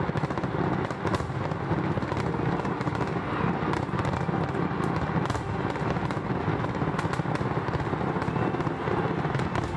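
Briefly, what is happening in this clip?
A fireworks display: a continuous barrage of aerial shells bursting, with many sharp pops over a steady, dense low rumble of booms.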